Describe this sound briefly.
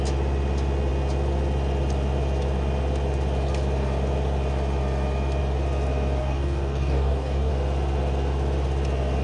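Skid steer engine and brush cutter running steadily at one constant speed: a loud, even low drone with faint scattered ticks.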